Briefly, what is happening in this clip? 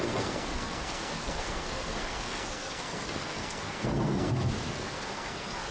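Heavy tropical-storm rain falling steadily.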